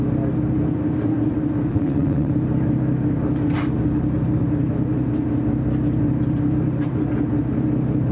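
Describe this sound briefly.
A steady, unchanging engine drone, with a few faint clicks over it.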